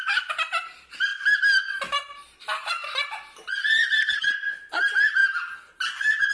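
A young boy's imitation of a witch's voice: a shrill, high-pitched cackling laugh in a string of about eight phrases, each under a second long.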